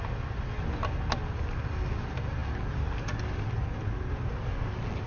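A few sharp metallic clicks and taps from hand tools and parts being handled while a blower valve is removed from an engine bay. Under them runs a steady low rumble.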